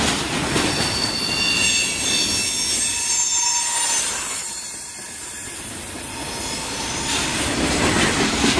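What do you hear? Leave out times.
Freight cars rolling past at close range: a steady rumble of steel wheels on rail with repeated clacks over the rail joints.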